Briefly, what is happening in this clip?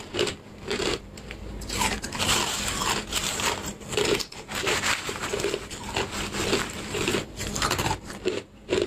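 Clear ice being crunched between a person's teeth close to the microphone.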